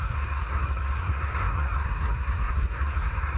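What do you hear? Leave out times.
Fire engine's siren wailing while under way.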